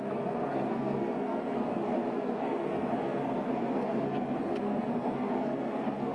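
Steady drone of a Saab 340B's General Electric CT7 turboprop engines and propellers heard inside the cabin, with several steady hum tones, at low power on the runway before the takeoff roll.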